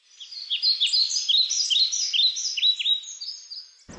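Birds chirping: a quick run of high chirps and short downward-sweeping notes that fades out near the end.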